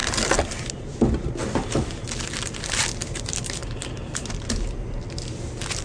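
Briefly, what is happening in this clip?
Plastic shrink-wrap and foil trading-card pack wrappers crinkling and tearing as a hobby box is unwrapped and its packs handled, in irregular bursts of crinkling with quieter stretches between.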